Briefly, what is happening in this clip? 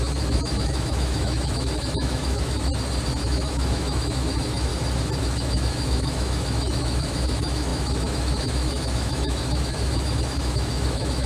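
A steady high-pitched whine over a low hum, unchanging throughout, with no tool knocks or clicks standing out.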